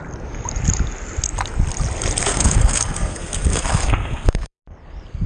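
Choppy bay water sloshing and lapping around a waterproof camera held at the surface, with wind rumbling on the microphone. The sound cuts out briefly near the end.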